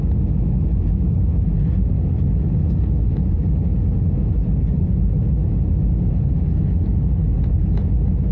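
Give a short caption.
Steady, loud rumble of an airliner's engines and airflow heard from inside the passenger cabin as the plane comes in to land.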